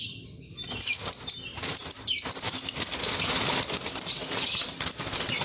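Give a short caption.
Lovebirds chirping with many short, high calls throughout, with wings flapping and fluttering against the wire mesh.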